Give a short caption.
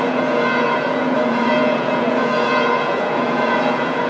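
The bells of St. Peter's Basilica pealing continuously, several large bells ringing over one another with no pause.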